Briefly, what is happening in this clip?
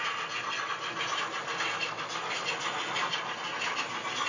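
H0 model steam locomotives 35 1039 and 50 4014 running on the layout: a steady running noise with hiss and fast chuffing.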